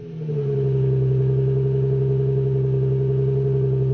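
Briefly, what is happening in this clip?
Nissan 350Z 3.5-litre V6 at the exhaust tip with a Walker aftermarket midpipe fitted, running just after startup. It idles high, is given four short revs that rise and fall back quickly.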